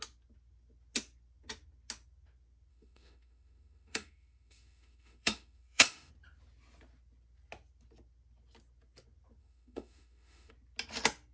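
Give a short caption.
Sharp metal clicks and clacks from reassembling a Century Arms Draco NAk9X AK pistol by hand: the recoil spring guide rod and the rail-topped dust cover being fitted back onto the receiver. The clicks come in scattered clusters.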